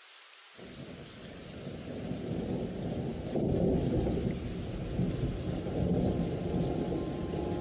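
Recorded thunderstorm: low rolling thunder fades in about a second in and swells, with its loudest crack a little before the middle, over rain.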